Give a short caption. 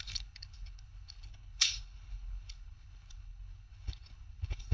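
Plastic case and circuit board of an Auditech pocket hearing aid being handled and fitted back together: scattered small clicks, taps and scrapes of plastic.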